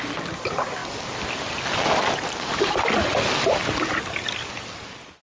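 Wooden canoe paddle dipping and pulling through calm lake water: soft swishes, gurgles and drips in several strokes. The sound cuts off abruptly near the end.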